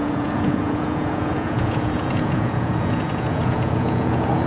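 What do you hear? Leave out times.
Road noise of a moving car heard inside its cabin.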